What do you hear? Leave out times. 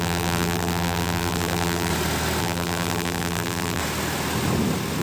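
Sonalika tractor's diesel engine running steadily under load as it drives a Shaktiman rotavator puddling a flooded paddy field, a continuous low engine hum.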